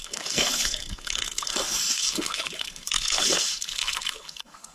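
Fly line and rod being handled after a cast, making an irregular rustling hiss with light clicks and ticks in uneven bursts that die away shortly before the end.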